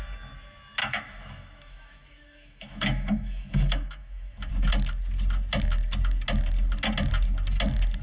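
A wheelbob (wheeled summer bobsled) setting off down a concrete bobsleigh track. A few knocks come first, then from about four and a half seconds in its wheels rumble steadily on the concrete with a quick clattering rattle.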